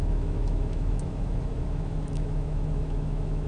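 A steady low background rumble with a faint constant hum, and a few faint light ticks.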